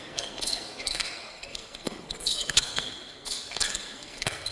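Handball being bounced and passed during play: irregular sharp slaps of the ball on the floor and into players' hands.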